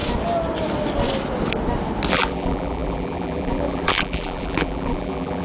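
Handling noise: a few scattered clicks and rustles as the stitched cloth is taken from the sewing machine and laid down, with one sharp knock about two-thirds of the way through as the loudest sound.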